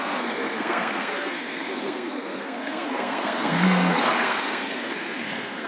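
Small sea waves washing and breaking onto a pebble shore, swelling loudest about two-thirds of the way through.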